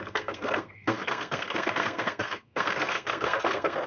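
Thin clear plastic blister tray crackling and crinkling as hands grip and press it, with a brief stop about two-thirds of the way through.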